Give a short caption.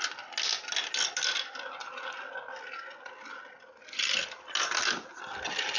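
Marbles rolling around the plastic funnels of a marble run: a continuous rolling rattle with many sharp clicks as they knock together, strike the plastic and drop through the funnel holes.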